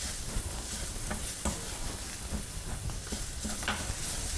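Chopped ginger and chillies frying in sesame oil in a stainless steel pan, sizzling steadily while a wooden spatula stirs them, with scattered scrapes and taps of the spatula against the pan.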